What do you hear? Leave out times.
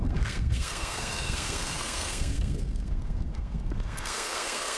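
Strong wind buffeting the microphone with a dense low rumble throughout.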